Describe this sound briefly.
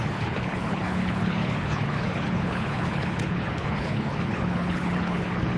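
Steady urban outdoor ambience: a continuous low hum under a wash of background noise, with no clear single event.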